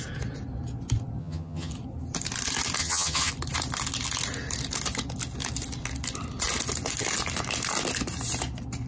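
Trading-card pack wrapper being torn open and crinkled by hand, in two stretches of crackling: one about two seconds in, and another around seven seconds.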